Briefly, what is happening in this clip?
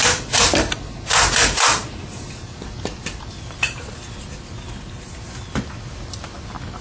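Sharp metal taps and clinks as an electric motor's case and end bell are worked back together.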